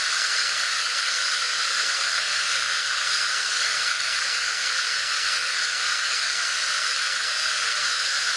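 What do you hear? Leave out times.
Rushing water of a cascading woodland waterfall running high.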